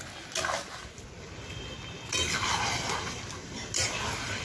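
Metal spatula stirring chicken in a thick masala in a metal kadai, knocking against the pan three times, about a second and a half to two seconds apart, over a low sizzle.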